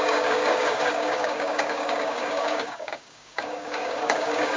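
Sewing machine stitching a seam in fleece at a steady speed. It stops briefly about three seconds in, then starts again.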